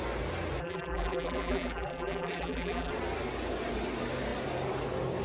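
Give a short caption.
Handheld gas torch burning steadily, a constant hiss with a low rumble, as its flame is swept over freshly spread epoxy resin floor coating.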